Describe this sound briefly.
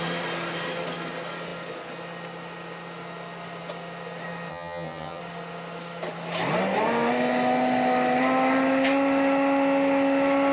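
Tractor running a Teagle Tomahawk 8500 bale processor.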